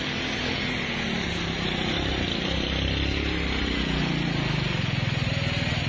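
Truck engine running under load on a steep climb, its pitch rising about three and a half seconds in, over a steady hiss.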